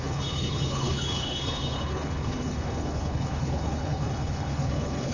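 A vehicle engine runs steadily with a loud low rumble. About half a second in, a high-pitched tone cuts through for about a second and a half.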